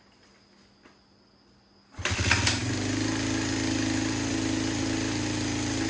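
Honda XR100R's single-cylinder four-stroke engine being kick-started: it catches about two seconds in with a brief rough burst, then settles into steady running. This is the first start after a carburetor rebuild, and the carburetor still needs adjusting.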